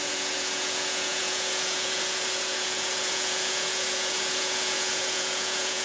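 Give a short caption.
Router spindle on a Mostly Printed CNC machine running steadily at high speed as the bit cuts an outline in fibreboard, a constant motor whine.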